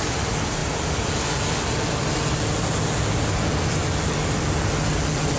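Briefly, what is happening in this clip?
Steady roar of heavy surf, a dense, even rush of noise that holds without letting up.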